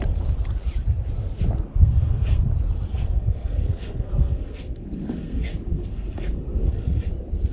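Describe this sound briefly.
Wind rumbling on the microphone over open water, with scattered light clicks and small water sounds while a fish is reeled in on a spinning rod from a kayak.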